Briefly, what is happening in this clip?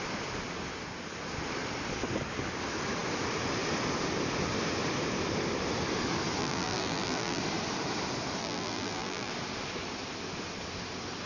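Sea water rushing and splashing along the hull of a moving boat, with wind buffeting the microphone; the rush swells and eases slowly.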